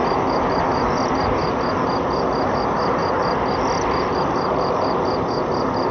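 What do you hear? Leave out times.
Insects chirping in a fast, even pulse over the steady low rumble of a Boeing 737-800's CFM56 jet engines at low power as the airliner taxis after landing.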